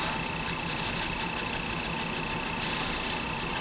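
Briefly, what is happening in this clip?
Black felt-tip marker strokes rubbing on easel-pad paper, coming in faint, intermittent groups of strokes as areas are filled in solid black. A steady faint hum runs underneath.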